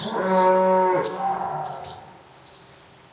Single moo, some bird chirps in background. Matched Stereo Pair (Clippy XLR, by FEL Communications Ltd) into Sound Devices Mixpre-3
barn, cattle, cow, farm, moo, mooing